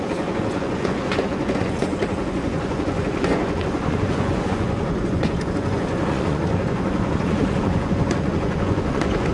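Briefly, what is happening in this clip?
Steady rush of wind and water around a sailing yacht under way, with a faint steady hum and a few sharp clicks.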